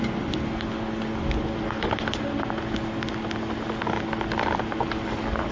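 A steady low hum, with many small clicks and knocks scattered through it, a cluster of them about two seconds in.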